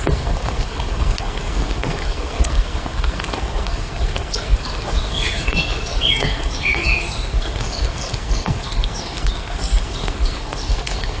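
Small forest birds chirping in short, quick falling notes, with one louder warbling call a little past the middle, over the faint steady trickle of a shallow woodland stream. A handful of sharp, isolated clicks come at irregular intervals.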